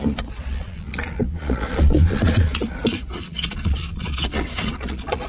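Scattered scrapes, rubs and small clicks of a microphone cable being pushed by hand through a car dashboard's plastic trim, with a few soft knocks about two seconds in.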